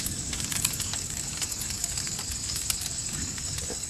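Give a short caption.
Night insect chorus: a steady, high-pitched trill with many scattered faint clicks.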